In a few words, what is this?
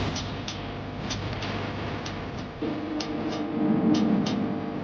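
pool water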